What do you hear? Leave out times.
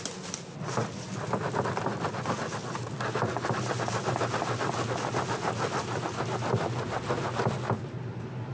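Glutinous-rice donut balls sizzling as they deep-fry in hot oil, with a wire mesh strainer clinking and scraping against the metal pot.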